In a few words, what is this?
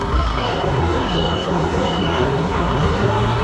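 forklift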